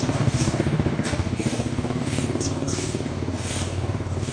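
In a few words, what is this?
road traffic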